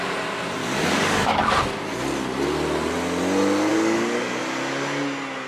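A car engine accelerating away: a short rush of noise about a second in, then the engine note rising in pitch and falling again as it fades.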